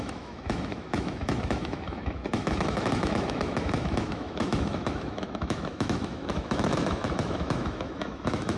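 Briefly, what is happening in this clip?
Fireworks display.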